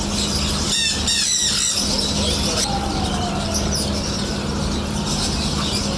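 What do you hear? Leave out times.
Many caged budgerigars and other small cage birds chirping and chattering together.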